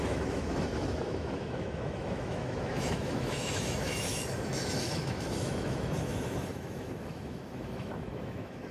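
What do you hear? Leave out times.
Freight cars of a CN freight train, centerbeam lumber flatcars among them, rolling past close by: the steady rolling noise of steel wheels on the rails.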